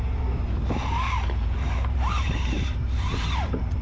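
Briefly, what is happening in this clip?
An engine or motor running steadily with a low hum, with irregular high-pitched sounds rising and falling in pitch over it.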